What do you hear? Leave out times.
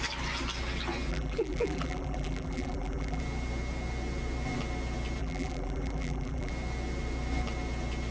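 A steady low hum with hiss throughout.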